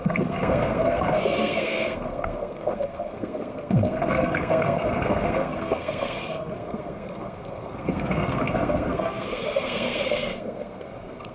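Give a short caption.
Scuba regulator breathing underwater.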